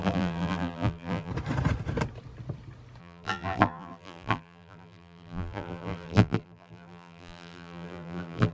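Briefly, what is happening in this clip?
Large scissors cutting open a taped cardboard shipping box: scratchy rustling of blades through tape and cardboard, with several sharp snips and knocks of the blades and box.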